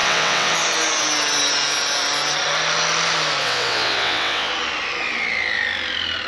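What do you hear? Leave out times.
Electric angle grinder with a 60-grit flap disc grinding the edge of a steel lawnmower blade held in a sharpening jig.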